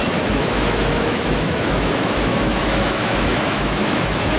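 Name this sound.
river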